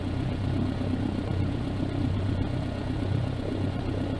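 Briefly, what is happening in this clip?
The MudSkipper ground-effect craft's engine running steadily, a constant drone that holds one pitch throughout.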